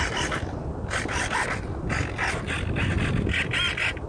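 Shoes scuffing on gritty asphalt, a run of short rasping steps a few tenths of a second apart.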